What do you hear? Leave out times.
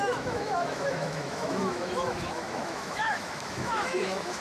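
Scattered distant shouts and calls from football players and spectators across the pitch, over a steady hiss.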